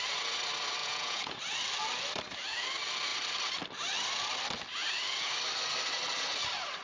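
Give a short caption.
Toy remote-control car's small electric motor and gears whining, the pitch rising and falling over and over as it speeds up and slows down.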